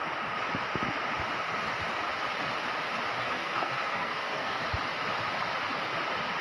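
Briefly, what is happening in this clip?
Shallow stream flowing over rocks: a steady rush of water.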